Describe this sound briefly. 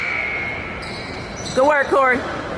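Basketball dribbling and sneakers squeaking on a hardwood gym floor during play, with scattered shouts from players and spectators.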